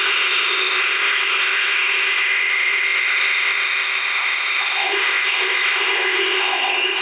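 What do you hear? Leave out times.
Dremel rotary tool with a small cut-off disc running at high speed: a loud, steady whine.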